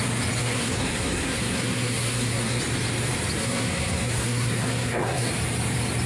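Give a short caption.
An engine running steadily with a low, even hum and a light hiss.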